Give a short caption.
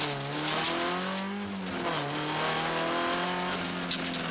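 Inside the cabin of a BMW 318 iS rally car: the four-cylinder engine revs up and down through gear changes.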